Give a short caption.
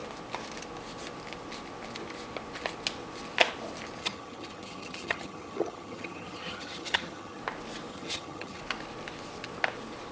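Sheets of origami paper being folded and creased by hand: irregular crisp clicks and rustles of stiff paper.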